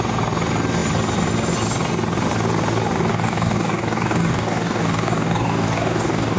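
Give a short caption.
Helicopter running on the ground with its main rotor turning.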